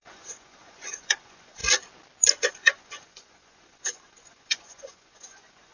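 Irregular clicks and light rattles of a black-capped chickadee at a plastic tray feeder, picking through sunflower seeds. The loudest clicks come about two to two and a half seconds in.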